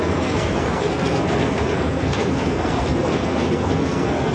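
A ride-on toy train running steadily along its track, with a continuous rumble and rattle of the carriages and wheels.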